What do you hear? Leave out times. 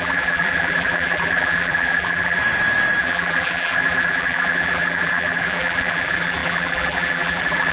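Steam-powered sawmill machinery, all driven by a single steam engine, running steadily: a constant high-pitched whine over an even rushing noise.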